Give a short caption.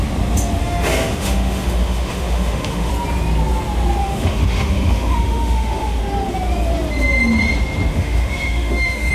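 Interior running noise of a JR East 209 series electric train's motor car: a steady rumble of wheels on rail with some wheel squeal.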